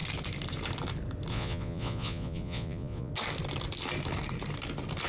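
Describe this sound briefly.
Foil wrapper of a 2021 Bowman Platinum baseball card pack crinkling and crackling as it is handled and torn open, in two spells with a short lull between them.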